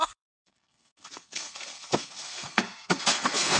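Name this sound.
fall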